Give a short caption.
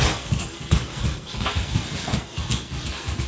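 Several people's bare feet thudding on the floor while running high knees in place.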